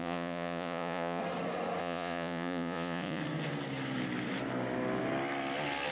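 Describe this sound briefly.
Ice speedway motorcycles' single-cylinder engines running hard around the track, their pitch rising and falling as several bikes rev through the turns.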